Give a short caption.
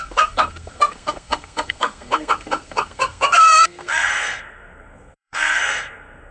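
Chickens clucking rapidly, with two louder squawks.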